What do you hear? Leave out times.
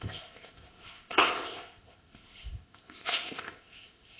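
Glossy slime being stretched, squeezed and peeled out of a heart-shaped mould by hand: irregular sticky clicks, pops and tearing crackles, some much louder than others.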